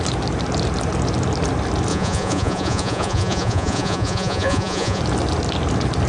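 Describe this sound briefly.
Thick tomato gravy simmering and bubbling in a cast iron kadai over a gas flame, worked with a wooden ladle, over a steady low hum.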